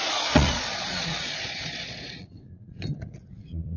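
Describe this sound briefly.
Angle grinder with a cut-off disc cutting through a rusty steel ball bearing, in two long cuts separated by a brief pause.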